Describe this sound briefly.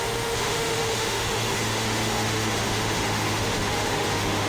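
Open-wheel formula race car's engine running steadily at low revs, heard from the cockpit as the car creeps along.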